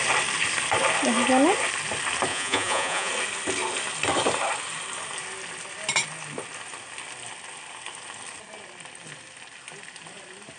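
Chopped garlic and ginger frying in hot oil in a steel kadai: a crackling sizzle with scattered sharp pops, loudest at first and fading gradually.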